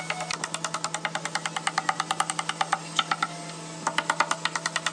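Rapid hammer blows on hardwood, about seven a second, knocking out the strips of wood left between saw kerfs in the end of a slab. The blows pause briefly a little after three seconds in, then resume louder.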